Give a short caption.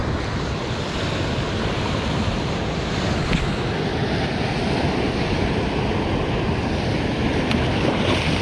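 Ocean surf breaking and washing up a beach, with wind rumbling on the microphone.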